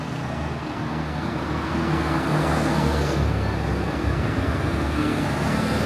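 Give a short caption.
Motor vehicle engines running in nearby street traffic.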